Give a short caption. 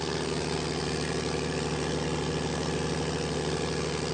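Diesel engine of a used 180 kVA John Deere generator set running steadily at an even speed, a loud constant drone with no change in pace.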